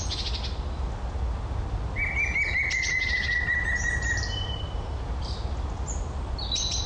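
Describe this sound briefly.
Several woodland songbirds singing and chirping in short phrases.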